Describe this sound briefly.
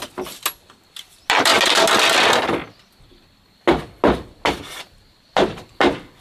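Machete splitting green bamboo into strips: sharp knocks of the blade on the cane, and three longer crackling tears as a split runs down its length.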